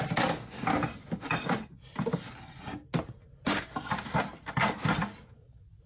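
Wooden beehive frames knocking and clacking against each other and the wooden hive box as they are set in place, a dozen or so irregular sharp knocks that die away near the end.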